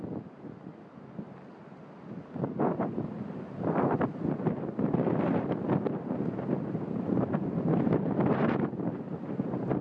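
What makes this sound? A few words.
wind noise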